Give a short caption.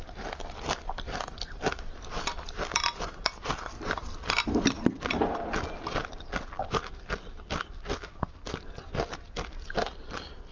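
Close-miked crunching and chewing of matcha-powdered ice, bitten off a spoon: a dense, continuous run of crackly crunches.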